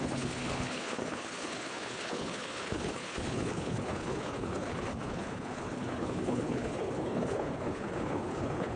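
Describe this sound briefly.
A single-engine floatplane's propeller engine running at takeoff power as the plane accelerates across the water on its floats.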